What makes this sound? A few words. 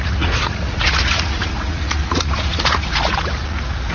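fish splashing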